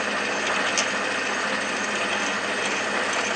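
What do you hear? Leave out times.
Metal lathe running steadily with a twist drill in the tailstock chuck fed through a spinning cast iron wheel into the hole of its backing jig, giving an even motor and spindle hum with a few faint ticks.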